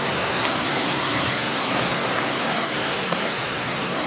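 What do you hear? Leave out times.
Mora 510 carbon-steel knife whittling a sycamore spoon blank.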